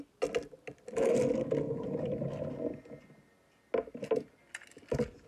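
Plastic toy train parts clacking and knocking against each other and the wooden tabletop as they are handled: a Shooting Star Gordon body and its wheeled chassis. There are several sharp clicks, and a rumbling scrape of nearly two seconds begins about a second in.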